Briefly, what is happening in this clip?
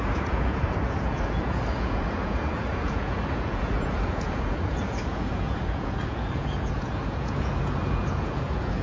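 Steady outdoor city background noise: a low rumble under a hiss, with a few faint scattered clicks.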